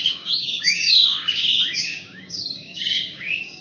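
Several small birds chirping in a dense, continuous chorus of overlapping short chirps and sweeping calls.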